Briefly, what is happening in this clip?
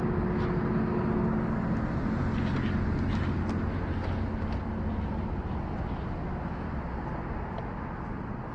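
A steady low mechanical hum from a running engine or motor, over a bed of outdoor traffic-like noise.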